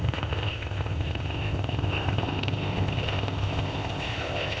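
Military aircraft flying over, a loud, steady low engine drone with a fast throb that holds through the whole pass.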